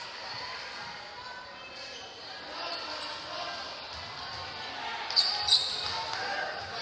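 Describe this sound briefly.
Volleyball rally in a reverberant gym.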